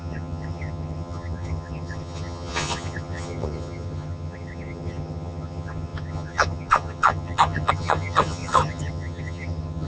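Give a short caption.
Francolin chicks calling with soft, short high chirps that repeat all through as they forage.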